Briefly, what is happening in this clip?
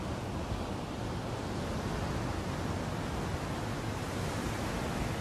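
Sea surf washing onto a beach, with wind rumbling on the microphone.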